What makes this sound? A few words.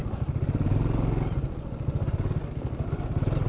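motorcycle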